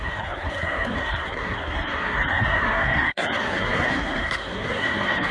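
Low ocean surf washing up onto the sand, a steady wash of noise, with wind rumbling on the microphone. The sound cuts out for an instant a little past halfway.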